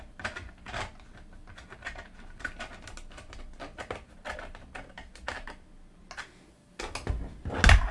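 A screwdriver turning a small screw into a portable radio's plastic back cover: a run of faint, irregular clicks and scrapes. Near the end come louder knocks as the radio is handled on the desk.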